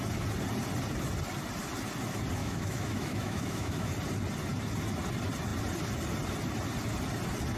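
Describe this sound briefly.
Small waterfall pouring in many streams over a low stone ledge into a foaming pool.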